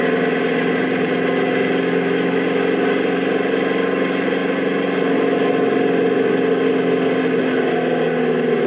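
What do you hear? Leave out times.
Fordson Major tractor's diesel engine running steadily as the tractor drives along the road, heard from the cab.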